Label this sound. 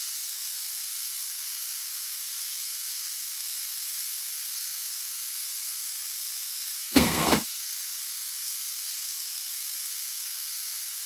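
hiss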